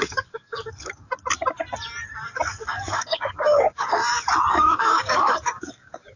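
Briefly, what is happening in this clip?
A flock of chickens clucking, with roosters crowing in three loud bouts.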